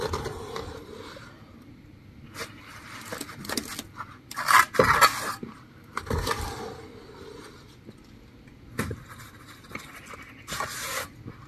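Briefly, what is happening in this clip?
Mason's trowel scraping and scooping wet cement mortar out of a bucket and spreading it onto concrete blocks, in irregular scrapes with a few sharp knocks.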